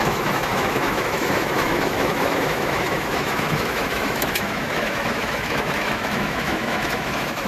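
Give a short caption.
Very heavy rain pouring steadily, an even, unbroken hiss of falling water.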